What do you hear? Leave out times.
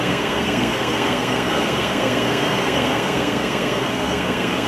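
Gas blowtorch flame playing on burning plastic headphones: a steady rushing noise that swells a few times.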